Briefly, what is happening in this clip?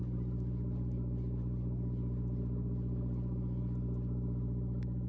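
A sportfishing boat's engine runs with a steady low drone, with scattered light clicks over it.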